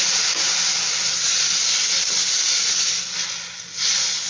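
Roasted vermicelli in a hot steel pan sizzling as hot water is poured in and stirred. The sizzle dies down a little past three seconds in, then flares up again briefly about four seconds in.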